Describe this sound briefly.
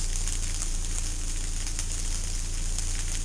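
Steady car-cabin noise: a constant low hum under an even hiss, with faint scattered ticks.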